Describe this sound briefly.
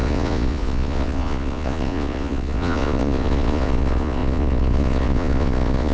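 Giant Trance 3 mountain bike descending a dirt trail at speed: knobby tyres rolling over packed dirt, with heavy wind rumble on the camera mic and a steady hum underneath. Short knocks and rattles come through as the bike hits bumps.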